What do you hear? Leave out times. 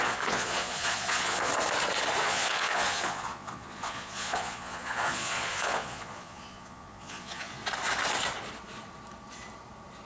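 A large rolled sheet of mounting paper rustling and crinkling as it is unrolled and pressed flat by hand.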